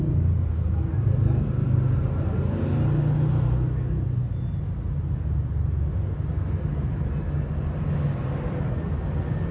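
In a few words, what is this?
rumble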